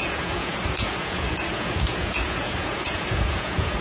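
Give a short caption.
A metal spoon stirring yogurt in a glass bowl, clinking against the glass at irregular intervals.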